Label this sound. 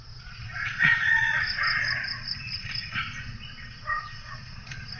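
rooster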